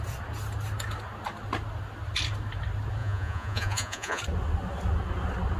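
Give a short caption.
Scattered light clicks and taps, irregular and close together at times, over a steady low rumble.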